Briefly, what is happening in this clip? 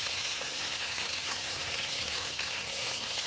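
Cornstarch-coated chicken wings deep-frying in hot oil in a wok, a steady sizzle: their first, short frying pass.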